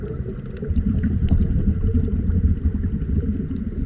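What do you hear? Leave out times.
Scuba diver breathing through a regulator, heard underwater.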